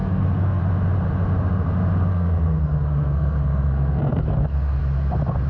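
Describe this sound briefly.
Open-cockpit microlight aircraft's engine running steadily in flight, with wind rushing past the microphone.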